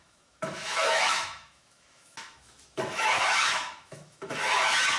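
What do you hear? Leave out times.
Wooden boat mast being shaped by hand.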